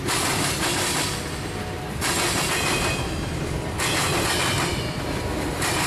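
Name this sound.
freight train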